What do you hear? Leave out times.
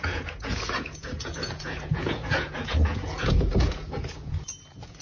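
Excited Siberian huskies panting.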